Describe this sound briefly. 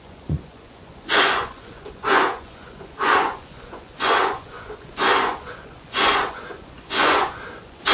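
A man breathing hard during fast bodyweight Bulgarian split-squat reps.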